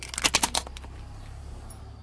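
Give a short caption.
Car tyre rolling over and crushing plastic toys on gravelly asphalt: several separate bursts of cracking and crunching.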